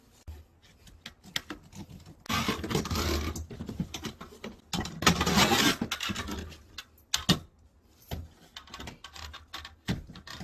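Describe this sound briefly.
Irregular clicks, taps and rustling from gloved hands bending corrugated metal flexible water-heater hoses and handling their brass fittings.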